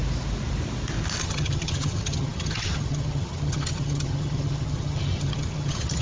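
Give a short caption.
Typing on a laptop keyboard.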